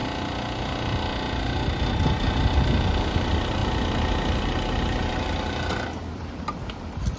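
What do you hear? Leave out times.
2012 Bryant Evolution two-stage heat pump outdoor unit running in its defrost cycle: the compressor hums steadily with several steady tones over a low, uneven rumble of wind on the microphone.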